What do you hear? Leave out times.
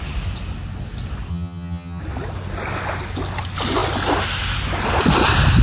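Small waves washing onto a pebble shore in several swells.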